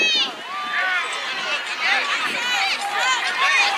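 Several distant voices calling and shouting, overlapping one another, from people around an outdoor soccer field.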